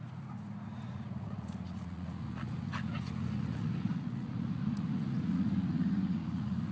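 Pit bull-type dogs play-growling in a continuous low, rough rumble as they wrestle, building to its loudest about six seconds in.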